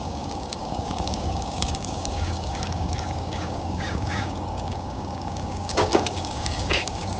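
Marinated beef short ribs sizzling steadily on a charcoal grill, with a crow cawing twice, loudly, about five and a half and six and a half seconds in.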